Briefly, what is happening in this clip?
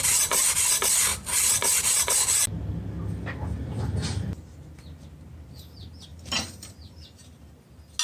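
A small angle grinder with a sanding disc runs against a steel blade with a steady hiss.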